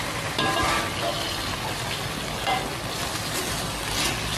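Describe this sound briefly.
Tilapia sizzling in an aluminium wok, with a steady frying hiss.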